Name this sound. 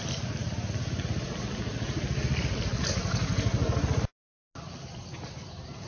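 engine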